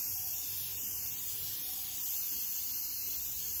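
CRC quick-drying electrical cleaner hissing out of an aerosol can in one long continuous burst that stops just before the end. It is being sprayed onto a hydraulic pump motor's armature to flush out oil.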